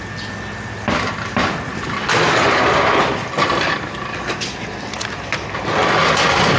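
Aluminium sliding screen door rolling along its track, twice, each pass lasting about a second, the second ending in a sharp knock as the door meets the jamb.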